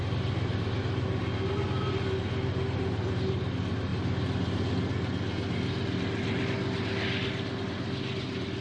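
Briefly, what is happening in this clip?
Freight train rolling along the rails: a steady low rumble of locomotives and cars with faint wheel clatter, gradually growing quieter.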